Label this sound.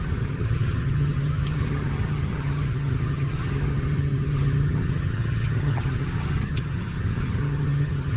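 machine hum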